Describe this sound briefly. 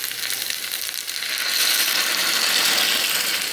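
Chicken pieces sizzling in hot oil in a tiny stainless steel saucepan, stirred with a small wooden spoon.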